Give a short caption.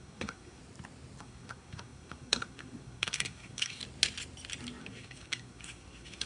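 Sporadic light clicks and taps of stacked plastic macaron-shaped markers being handled and dabbed onto white slime, with a few short scratchy rustles.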